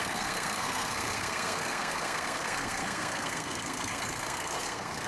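Case 600 tractor's big diesel engine running steadily close by.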